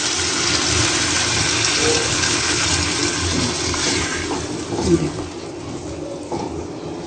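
Water poured into a hot pan of rajma masala (kidney beans in fried onion-tomato masala), a steady hiss for about four and a half seconds that then dies down, with a few faint knocks of the spatula as the thinner gravy is stirred.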